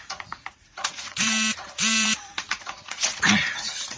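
Two short, steady electric buzzes about half a second apart, each cut off sharply, as the corded electric chainsaw fails to start. Light handling clicks around them.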